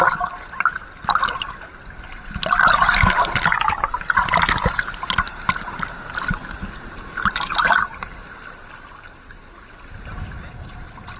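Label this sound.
water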